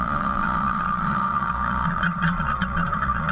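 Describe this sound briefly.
Off-road race car's engine running loud under load, heard from inside the open cockpit, with the chassis rattling over rough dirt.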